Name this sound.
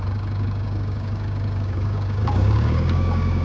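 diesel engine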